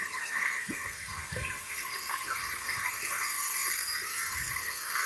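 Footsteps on a stony dirt path, a few soft irregular thuds, over the faint steady rush of a waterfall that grows slowly louder.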